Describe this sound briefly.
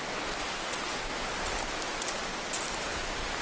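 Heavy rain falling steadily, a dense even hiss.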